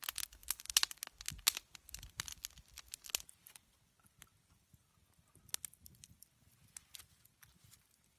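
Wood campfire crackling and popping with sharp snaps, busy for the first few seconds, then thinning to scattered pops.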